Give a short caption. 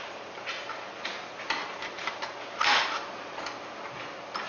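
Scattered light clicks and knocks as the Ord Bot 3D printer's spool holders are slid into its aluminium frame.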